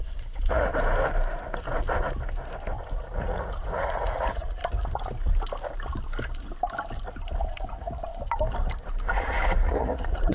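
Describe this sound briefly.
Heard underwater through a camera housing: faint low rumble and scattered small clicks.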